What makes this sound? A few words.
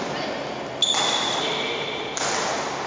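badminton racket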